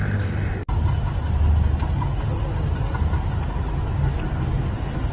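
R32 subway train approaching on the tracks: a steady low rumble that swells slightly a second or so after it comes in.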